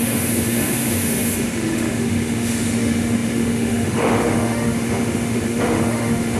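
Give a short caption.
Steady hum of machine-shop machinery with a constant low drone.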